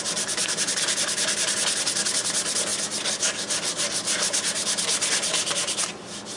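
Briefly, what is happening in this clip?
Hand sanding of hardened body filler on a metal engine housing with sandpaper wrapped around a wooden block.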